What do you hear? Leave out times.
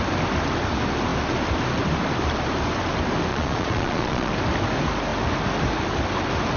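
River water rushing over rocks in shallow rapids: a steady, even rush.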